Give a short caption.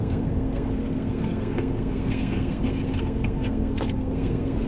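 Steady low hum of a car heard from inside its cabin, with faint scattered crackles of chewing on crispy fried chicken and a rustle of a paper napkin.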